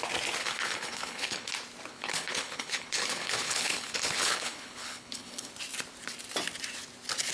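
Plastic sleeves handled as artist trading cards are taken out of them, in quick irregular crackles with one sharper click about three seconds in.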